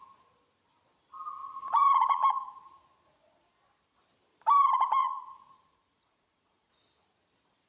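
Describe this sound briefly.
Zebra dove (perkutut) singing its rolling coo.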